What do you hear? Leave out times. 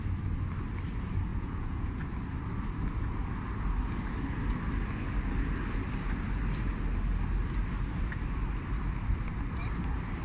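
Steady city street noise: road traffic with a low rumble, heard while walking along a sidewalk.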